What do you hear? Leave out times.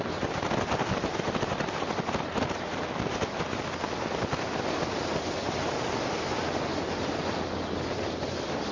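Wind buffeting the camera microphone on an open Polaris Slingshot three-wheeler while it drives, a steady rough rush of noise with road and engine sound beneath it.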